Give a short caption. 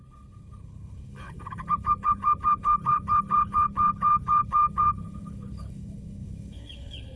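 Female zebra dove (perkutut) lure call: a faint quick trill.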